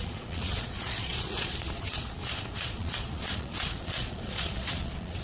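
Dry rice straw being handled, rustling and then crackling with a quick, even run of sharp snaps, about three a second for some three seconds.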